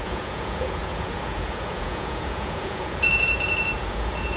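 Steady low mechanical hum and hiss of shop equipment running. A thin high-pitched whine comes in for about a second about three seconds in, and briefly again near the end.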